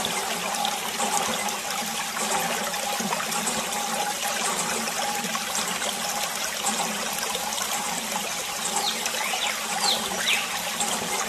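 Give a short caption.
Water running and trickling steadily, with a few short high chirps now and then.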